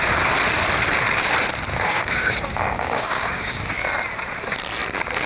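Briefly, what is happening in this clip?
Snow-sliding board or skis hissing and scraping over packed snow while riding fast downhill.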